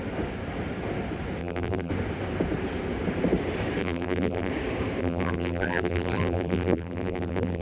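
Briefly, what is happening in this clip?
Yokohama Municipal Subway 3000A-series train running through a tunnel.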